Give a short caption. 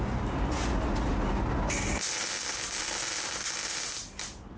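Electric arc welding on a steel motorcycle frame.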